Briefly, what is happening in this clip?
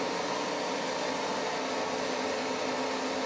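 Water-cooled 5.5 kW vacuum pump for a CNC router's vacuum bed running steadily.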